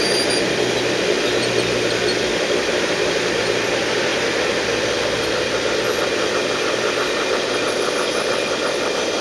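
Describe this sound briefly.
Large-scale garden railroad freight cars rolling along outdoor track, a steady rolling noise with wheel squealing and squeaking, typical of dry axles on cars that need oil.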